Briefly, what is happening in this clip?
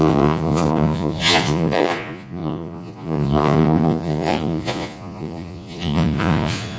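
Skateboard on asphalt during trick attempts.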